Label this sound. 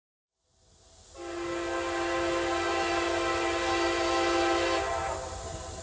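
train horn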